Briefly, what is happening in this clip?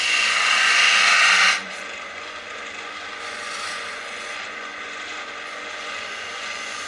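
Wood lathe running with a turning tool cutting a spinning wooden box blank.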